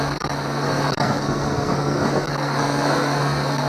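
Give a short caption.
Outboard motor of a small open boat running steadily at cruising speed, a constant low hum under wind buffeting the microphone and water rushing past the hull.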